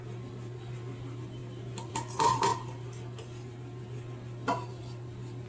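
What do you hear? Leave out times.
A measuring cup clinking and knocking against the mixing bowls as flour is scooped and tipped in: several separate knocks.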